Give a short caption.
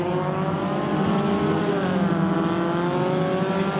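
Stock car engines on a dirt track, a steady drone with engine pitch rising and falling as the cars rev through the corner.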